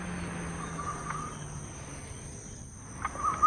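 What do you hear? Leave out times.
Nature ambience.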